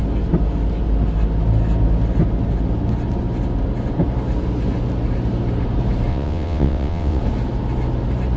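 Car interior noise while driving: a steady low rumble of engine and road noise heard from inside the cabin.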